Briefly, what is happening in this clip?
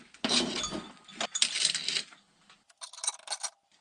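Metal parts of a Suzuki GS500 engine being handled on an engine stand: the aluminium crankcase scraping and knocking as it is moved.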